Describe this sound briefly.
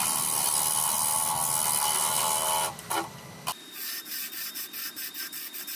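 Benchtop wood lathe spinning a block of wood while a hand-held turning tool cuts it.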